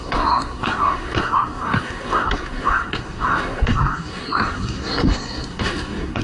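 Footsteps at a steady walking pace, about two a second, while a bird gives short arched calls over and over at about the same rate.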